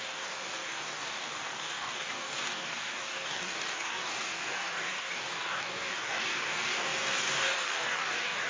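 Several Hornby Triang OO-gauge model trains running at once: a steady whirr of electric motors and rattle of wheels over track joints, with a faint steady motor whine. It swells around seven and a half seconds in as a Pullman set passes close.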